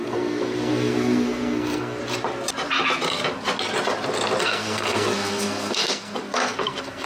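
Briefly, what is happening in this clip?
Pine boards being shifted and knocked together on a wooden workbench while a bar clamp is fitted across them.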